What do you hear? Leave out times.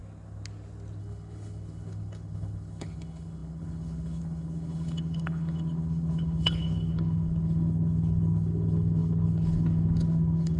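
Low sustained drone from the dance's soundtrack, swelling steadily louder.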